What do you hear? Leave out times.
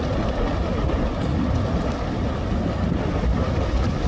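Erupting volcanic vent fountaining lava: a steady deep rumble, with a few brief louder knocks.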